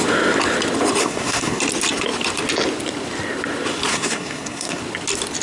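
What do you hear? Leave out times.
A plastic Transformers Siege Springer action figure being handled and posed by hand: scattered small plastic clicks and faint rustles.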